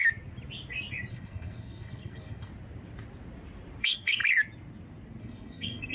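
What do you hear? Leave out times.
Red-whiskered bulbul singing.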